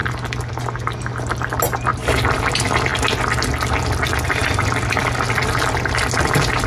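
Chayote and pork broth simmering in a stainless frying pan, a steady bubbling crackle, with a few sharper clicks of a fork and spoon stirring against the pan. A low steady hum runs underneath.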